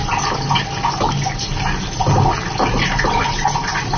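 Chicken pieces simmering in their yogurt-and-black-pepper liquid in a pan, bubbling with many small crackles, while a spatula moves the pieces.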